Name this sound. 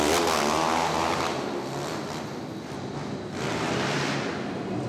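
pit bike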